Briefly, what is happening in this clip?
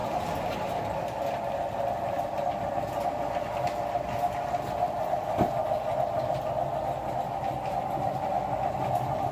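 American Flyer S gauge model train running on the layout's track, a steady, even rolling sound.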